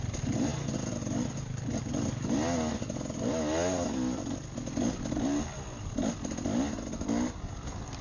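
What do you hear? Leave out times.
Enduro motorcycle engine being ridden hard off-road, revving up and down with constant throttle changes.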